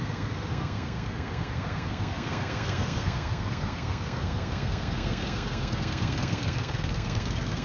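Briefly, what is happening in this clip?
Steady street ambience: a continuous low rumble of passing traffic.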